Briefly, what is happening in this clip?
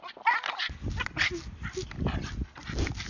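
A small dog barking and whining outdoors, with a low rumble underneath.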